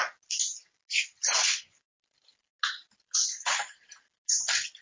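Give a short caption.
Macaques handling their infants: a series of about ten short, faint rustling and scratching noises, irregularly spaced.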